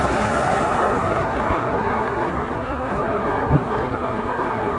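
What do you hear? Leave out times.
Steady wind rush and road noise on a bicycle-mounted camera's microphone while riding along a city street.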